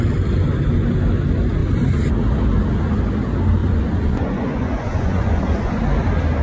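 Wind buffeting a phone's microphone: a loud, uneven low rumble that cuts off suddenly at the very end.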